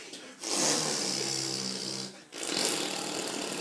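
A person blowing raspberries, lips buzzing: two long raspberries, the first starting about half a second in, the second starting a little after halfway.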